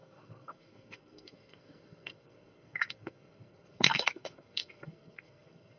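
Marker writing on a sheet of sticker labels, then scattered clicks and a short crackle as the label sheet and a clear plastic case of small bottles are handled, the crackle loudest about three and a half seconds in.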